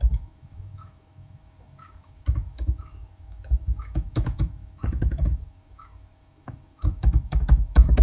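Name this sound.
keyboard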